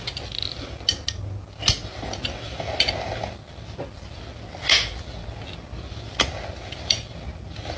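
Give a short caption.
Hoof nippers snipping through a horse's hoof wall while it is trimmed.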